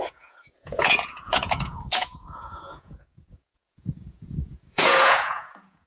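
Two 9mm pistol shots from a Glock 19, about a second and a half apart, each with a tail fading over about a second. They test whether the red dot still holds zero after being dropped in the dirt. A few light handling clicks and knocks come before them.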